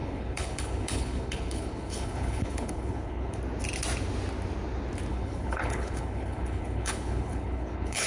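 Clear sticky tape pulled off and torn on a desk dispenser, and a clear plastic sheet being taped to a door frame: short, scratchy rips at irregular spacing, about eight of them, the loudest near the end, over a steady low hum.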